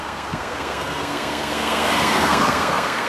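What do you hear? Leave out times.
Street traffic noise.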